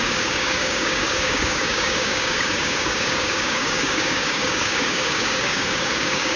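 Steady, even rushing of a small mountain creek.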